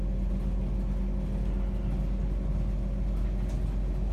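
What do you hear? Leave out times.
MAZ-105 articulated city bus under way, heard from inside the passenger cabin: engine and drivetrain drone with road noise.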